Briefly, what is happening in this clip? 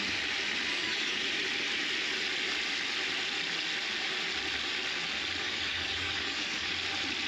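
Chicken pieces browning in hot oil in a large pot: a steady, loud sizzle of frying.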